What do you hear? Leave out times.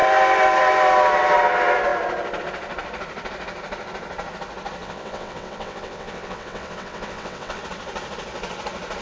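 Steam locomotive's chime whistle blowing one long blast of several notes at once.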